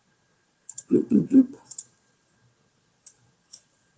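Computer mouse clicking a handful of times, faint, short and sharp, while software menus are opened and a dialog box is brought up.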